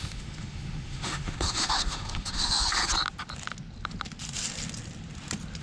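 Wood being laid on a smouldering campfire: scattered knocks and rustling, with a louder breathy hiss for about two seconds in the middle.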